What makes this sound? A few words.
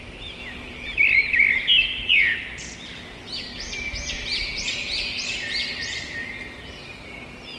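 bird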